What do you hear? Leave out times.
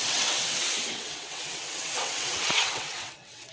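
Steel plastering trowel scraping across fresh cement plaster on a wall, a rough hissing rub.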